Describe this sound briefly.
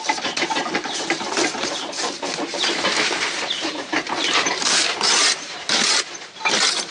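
A steel brick trowel scraping, cutting and knocking sand-and-cement mortar on a spot board, with bricks being handled and tapped. It is a long run of sharp scrapes and knocks over a continuous noisy background.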